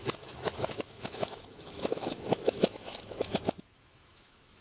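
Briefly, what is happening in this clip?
Car tyre rolling over and crushing a row of small brittle objects.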